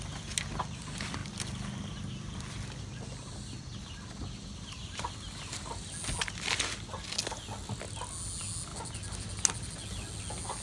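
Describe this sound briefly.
Chickens clucking, with many short clicks and rustles from leafy moringa branches and pods being gathered by hand.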